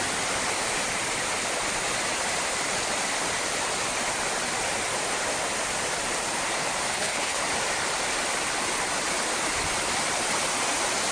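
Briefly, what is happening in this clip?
Muddy storm floodwater rushing in spate down a barranco (ravine watercourse), a steady, unbroken torrent of turbulent water.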